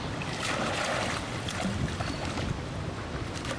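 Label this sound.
water splash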